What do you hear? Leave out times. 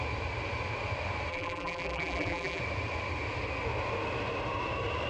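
Ilyushin Il-62's four rear-mounted jet engines running with a steady high whine at low power as the airliner taxis onto the runway.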